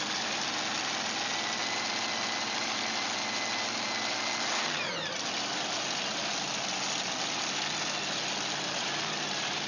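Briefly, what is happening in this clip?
Supercharged V8 engines of a modified pulling tractor running loudly at a warm-up idle, the pitch shifting a few times as the throttle is worked by hand.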